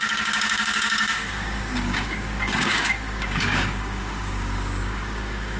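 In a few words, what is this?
hydraulic breaker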